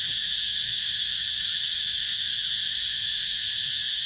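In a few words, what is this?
insects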